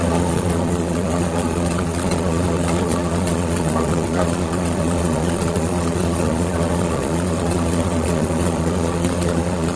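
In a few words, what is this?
truck engine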